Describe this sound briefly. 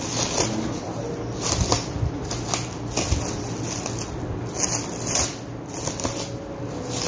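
Thin clear plastic film crinkling and rustling in the hands as it is unfolded and stretched out, coming in uneven bursts.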